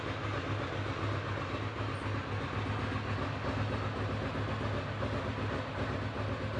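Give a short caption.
2005 Ducati Monster 620's air-cooled L-twin: a quiet steady hum at key-on.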